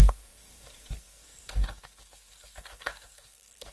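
A few faint computer keyboard keystrokes, spaced out with pauses between them, as a line of text is typed and edited.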